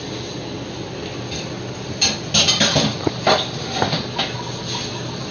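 Steady low kitchen hum, with a run of light clicks and knocks from about one and a half to four seconds in.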